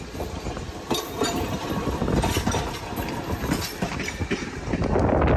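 Vintage electric interurban car running past on the rails, its wheels clicking over rail joints amid a steady rumble, swelling into a louder rushing noise near the end.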